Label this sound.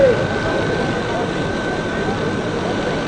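recording noise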